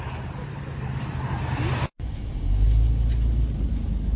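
Steady low rumble of a car driving, heard from inside the cabin. It follows a short break in the sound about halfway through; before the break there is a fainter low hum with outdoor noise.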